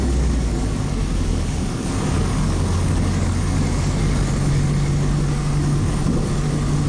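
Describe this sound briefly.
PAZ-32054 bus engine running under way, with road noise, heard from inside the passenger cabin. The engine note is steady.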